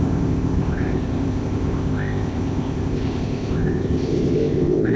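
Electric metro train pulling away from the platform after its doors close: a steady low rumble with a short rising chirp about every second and a half, and a rising motor whine building near the end as the train gathers speed.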